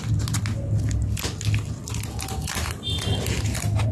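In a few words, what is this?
candy wrapper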